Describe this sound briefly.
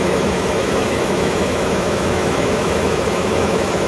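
Eutectic TeroDyn 2000 oxy-acetylene flame spray torch burning and spraying powder: a continuous, even rushing hiss of the flame and gas flow.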